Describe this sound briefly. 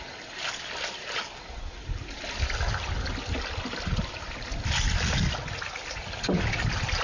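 Topwater lure splashing and gurgling in spells across the water surface as it is retrieved.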